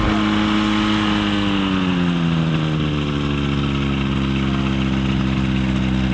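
Airbike ultralight airplane's engine slowing over a couple of seconds, then idling steadily after the landing.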